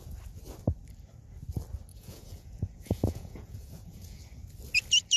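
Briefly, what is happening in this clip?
Herding-dog whistle commands: several bursts of rapid warbling notes on one high pitch, mixed with a few sliding whistles that swoop up or down.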